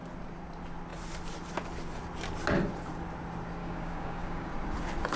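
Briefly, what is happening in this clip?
Electric skateboard parts being handled on a table: hard plastic and board knocks and rattles as the removed battery enclosure and deck are moved about.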